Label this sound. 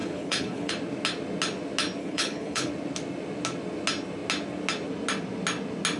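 hammer and anvil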